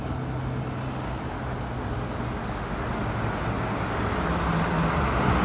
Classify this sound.
Soundscapes > Urban